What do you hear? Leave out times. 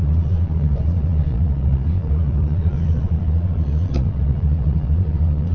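Steady low rumble inside a train's driver's cab, with a few faint clicks now and then.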